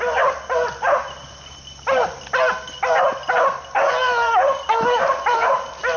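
Hunting beagles baying on a trail: a steady run of overlapping bawling calls, several a second, with a short lull about a second in.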